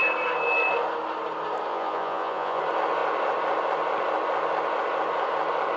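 Soundtraxx Tsunami 2 decoder playing EMD diesel switcher engine sound through the small cube speakers of an HO-scale MP15AC model locomotive, a steady engine drone as the model creeps along. A high steady tone cuts off about half a second in.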